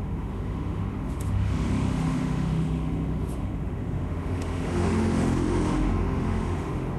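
A road vehicle passing by: a low engine rumble that builds, is loudest about five and a half seconds in, and then fades.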